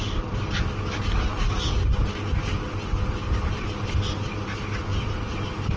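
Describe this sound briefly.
Stainless steel fine nib of a Luxor fountain pen scratching faintly across notebook paper in short, irregular strokes as words are written.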